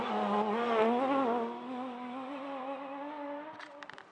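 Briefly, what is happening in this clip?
Cross-country rally cars on a dirt stage: a rally car's engine revs hard past close by, its pitch rising and falling with the throttle.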